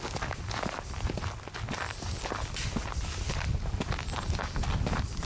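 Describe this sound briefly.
Footsteps of people walking on a dry dirt trail scattered with leaves, a steady stream of short scuffs and crunches.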